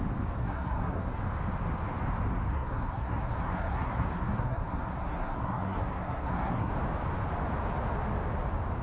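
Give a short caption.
Car driving: steady road and tyre noise with a low rumble.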